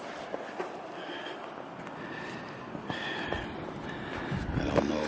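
Steady, faint outdoor background noise, with a man's voice coming in near the end.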